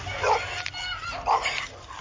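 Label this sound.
dog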